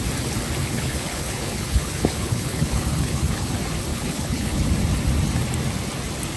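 Heavy rain pouring down in a thunderstorm: a steady hiss over a low, uneven rumble, with one brief tap a little over one and a half seconds in.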